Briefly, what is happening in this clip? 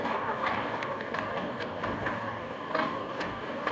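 Fishing boat's engine running steadily, with a dense mechanical clatter over a low hum.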